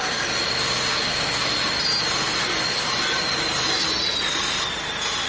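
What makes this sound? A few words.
piling rig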